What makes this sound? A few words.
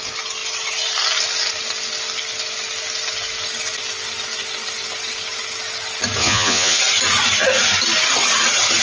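pressure cooker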